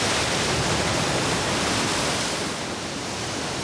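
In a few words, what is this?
wind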